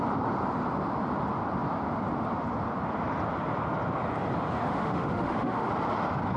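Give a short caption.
British Airways Airbus A320-232's IAE V2500 turbofan engines on final approach, a steady jet noise as the airliner passes low overhead.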